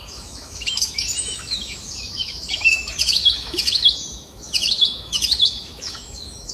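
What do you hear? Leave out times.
Several songbirds singing over one another: a busy mix of chirps, trills and quickly repeated notes.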